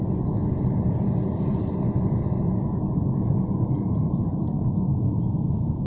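Steady low rumble of a car driving along a paved road, engine and tyre noise, with a few faint high chirps about halfway through.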